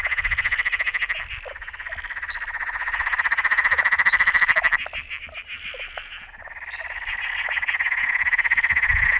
Enoggera Reservoir QLD, Australia - Amphibious Opera
Various frogs calling in the evening.